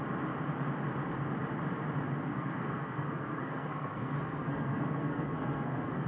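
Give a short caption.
Car driving at a steady cruising speed, heard from inside the cabin: an even drone of engine and tyres on the road, with a low hum.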